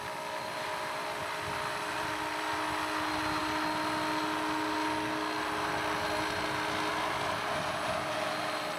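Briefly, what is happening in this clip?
SAB Goblin Urukay electric RC helicopter hovering. Its three-bladed main rotor makes a steady whoosh over a steady whine.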